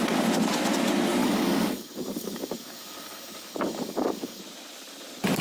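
Microfiber towel rubbing over a vehicle's interior door trim, a soft rustle with light ticks of handling. A bit past one and a half seconds in it cuts off to near silence, broken only by a couple of faint taps.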